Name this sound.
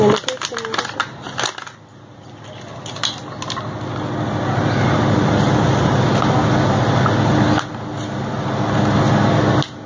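paper packet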